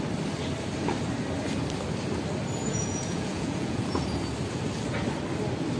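Steady low outdoor background rumble with a few faint light taps scattered through it.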